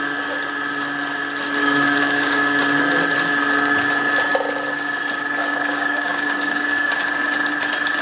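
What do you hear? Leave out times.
Agaro Imperial slow juicer running: its motor hums and whines steadily while the juicing screw crushes pomegranate arils, with a constant fine crackle of seeds breaking.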